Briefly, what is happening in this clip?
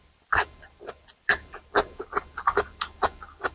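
Chewing a crisp piece of raw green vegetable.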